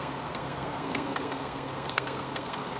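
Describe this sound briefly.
Great spotted woodpecker pecking at bark while foraging: scattered taps at an uneven pace rather than a drumming roll.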